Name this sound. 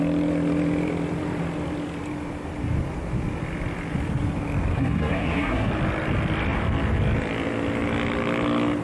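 engine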